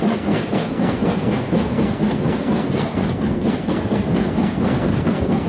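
Steam train on the move heard from an open carriage window: the steady rush of wind and running noise, with a quick regular beat, about four a second, from the exhaust of the LMS Black 5 steam locomotive working the train.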